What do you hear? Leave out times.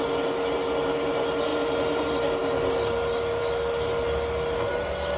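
Homemade remote-controlled crane's motor whining steadily while the boom is raised.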